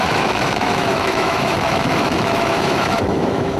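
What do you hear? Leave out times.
A military vehicle running at road speed, heard from on board: steady engine drone and road rumble with wind buffeting the microphone.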